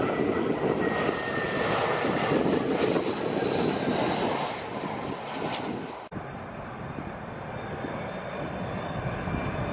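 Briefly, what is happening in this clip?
Jet airliners on final approach passing low overhead.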